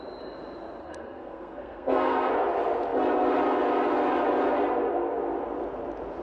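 Air horn of an approaching Norfolk Southern freight train's lead diesel locomotive, an SD70ACe, sounding one long chord for about three seconds, starting about one and a half seconds in. Under it runs the steady rumble of the oncoming train.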